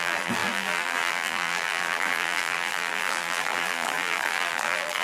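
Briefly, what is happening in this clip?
A large audience applauding.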